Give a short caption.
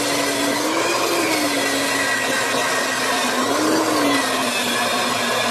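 Bandsaw running and cutting through the plastic casing of a 6-volt lantern battery, a loud steady whir with a hum that wavers slightly in pitch. The blade is worn and missing teeth.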